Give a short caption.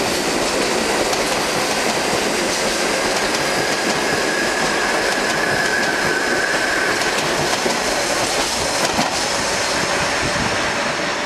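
R44 New York City subway train pulling out of the station and accelerating past, with steady wheel and rail noise and a faint whine from the traction motors rising in pitch.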